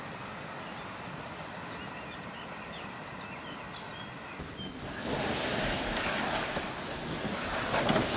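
Stream water rushing over a stony boulder ramp, a steady noisy rush. It gets louder about four and a half seconds in and drops away sharply near the end.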